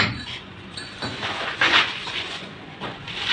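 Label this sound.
tool handling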